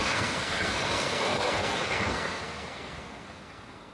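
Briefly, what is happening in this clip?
JR West 683 series electric train passing at high speed.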